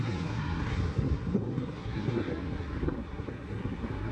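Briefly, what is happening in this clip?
Airbus Beluga ST's two General Electric CF6 turbofan engines at takeoff power as the aircraft rolls down the runway and lifts off: a steady deep rumble with a faint whine above it.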